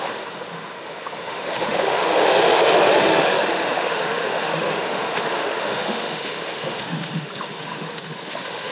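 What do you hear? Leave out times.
Small waves washing onto a rocky shore.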